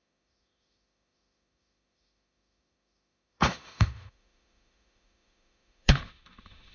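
Tannerite detonation blowing apart a washing machine: two sharp bangs about half a second apart, the rifle shot and then the blast arriving from the distant target. About two and a half seconds later comes one very loud close-up blast, followed by a hissing rush and scattered clinks of debris falling.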